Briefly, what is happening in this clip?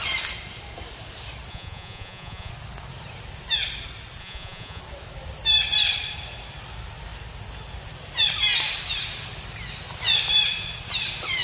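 Parrot calling: short calls that fall in pitch.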